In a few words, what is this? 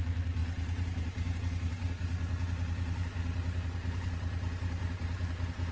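motorcycle engine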